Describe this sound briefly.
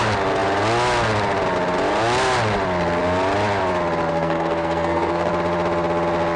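Small off-road motorcycle's petrol engine revving up and down over and over as it is ridden over a dirt track, with wind rushing on the microphone.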